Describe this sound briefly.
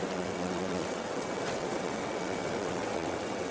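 Kallfass packaging machine running with its seal bar malfunctioning: a steady mechanical din with a faint high whine that comes and goes and a few light clicks.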